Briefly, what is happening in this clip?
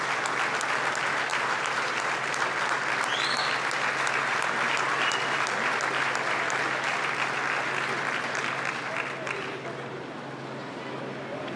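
Large audience applauding steadily.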